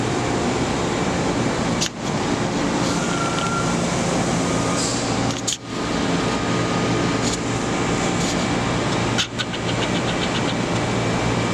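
Steady machinery hum of a powered-up CNC horizontal machining center and the shop around it, with a low drone under a dense whir. Brief dips break it about every three or four seconds, and it fades out near the end.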